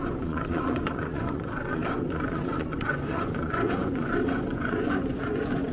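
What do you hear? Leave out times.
Hand-cranked forge blower whirring steadily, its gears running as it blows air into a charcoal forge fire to bring the coals to a strong heat.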